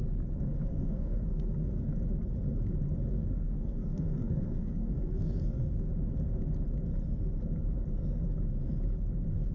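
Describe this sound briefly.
Steady low wind rumble buffeting the microphone of a bicycle-mounted action camera on a downhill road descent.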